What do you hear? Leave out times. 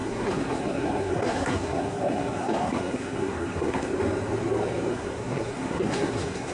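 Fiat-built Y1-type diesel railcar running at speed, heard from inside the driver's cab: a steady running noise with irregular clicks of the wheels over rail joints.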